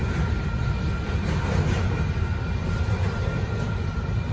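Union Pacific intermodal freight train's double-stack container cars rolling past, a steady low rumble and clatter of wheels on rail, with a faint steady high tone above it.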